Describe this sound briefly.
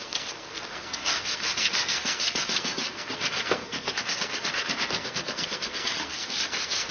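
Paper towel rubbed back and forth over the steel blade of a Stanley Bailey No. 5 hand plane, wiping off rust loosened by a vinegar soak.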